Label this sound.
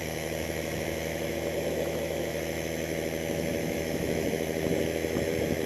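microlight engine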